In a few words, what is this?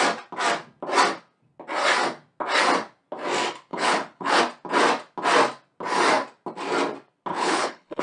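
canvas painting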